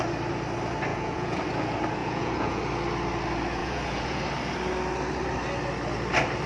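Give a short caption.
Heavy earthmoving machinery engine running steadily, its pitch drifting a little, with a few sharp metallic knocks and clanks here and there.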